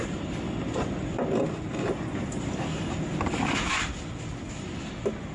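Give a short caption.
Spin-on oil filter on a lawn tractor engine being twisted off by hand and a new filter threaded on: scattered light clicks and scrapes.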